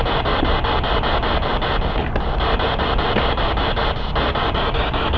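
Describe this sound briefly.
Spirit box sweeping through radio stations: a steady hiss of static broken by rapid, regular ticks as it steps from station to station.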